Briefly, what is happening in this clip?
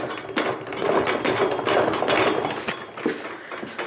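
Go-kart rear axle, with its chain sprocket, brake drum and wheel, spun fast by hand and whirring with rapid clicking.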